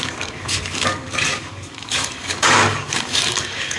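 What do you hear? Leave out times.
Sheet-metal electrical switch boxes clinking and clanking against each other and the tools as they are picked up and set down. It comes as a run of separate knocks, some with a short metallic ring.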